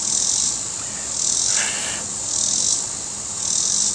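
Insects calling: high-pitched pulses that repeat about once a second.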